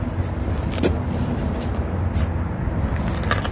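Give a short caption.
Adult Lycan Shepherd chewing a whole raw golden pompano, bones and all.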